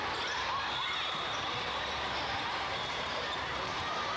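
Steady din of a hall packed with volleyball courts: volleyballs being bounced and hit, under many overlapping voices.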